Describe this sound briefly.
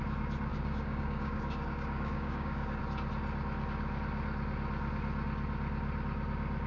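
Narrowboat engine running steadily.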